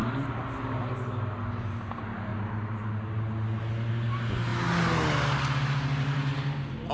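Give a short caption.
Track cars' engines: cars pull out of the pit lane with a low rumble.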